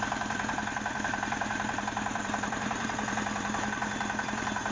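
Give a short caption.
Mini combine harvester's engine running steadily at constant speed, a continuous even hum.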